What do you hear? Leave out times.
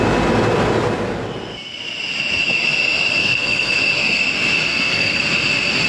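Jet aircraft turbines running: a steady loud rush with a high steady whine.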